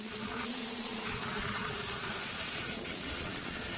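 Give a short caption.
Wind on the camera microphone: a loud, steady hiss with rumble underneath and a faint wavering low whistle.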